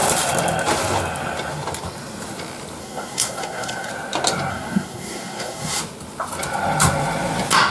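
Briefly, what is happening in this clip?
Kitchen knife peeling and cutting a daikon radish on a wooden cutting board: scraping strokes and irregular clicks and knocks of the blade.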